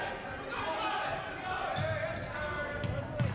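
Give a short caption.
A basketball bouncing on a gym floor during play, with many voices talking and shouting, echoing in a large hall.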